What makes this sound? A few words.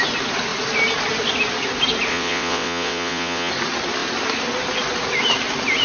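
rain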